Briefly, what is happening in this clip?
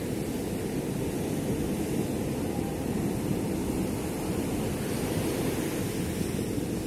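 Steady wind rumbling on the microphone, with sea surf washing faintly behind it.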